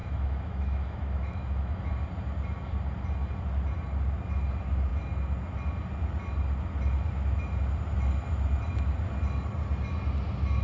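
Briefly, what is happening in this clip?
Approaching diesel locomotive.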